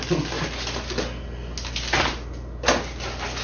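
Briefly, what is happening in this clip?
Irregular knocks, clicks and rustles of a large plastic RC truck body shell being handled, worked free of its chassis and lifted off.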